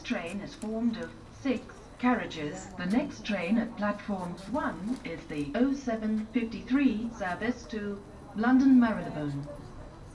Soundscapes > Urban
A recording at a train station.